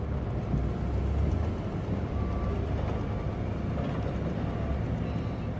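Cat forklift truck's engine running steadily while it handles packs of timber.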